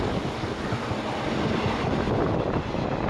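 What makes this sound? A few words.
passenger train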